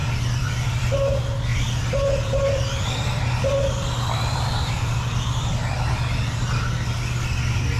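Small electric motors of Kyosho Mini-Z RC race trucks whining, rising and falling in pitch as the cars accelerate and brake round the track, over a steady low hum. A few short beeps sound in the first half.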